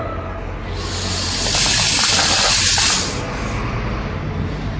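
Hiss of water rushing through a whole-house sediment filter housing under mains pressure, swelling louder for about a second and a half near the middle.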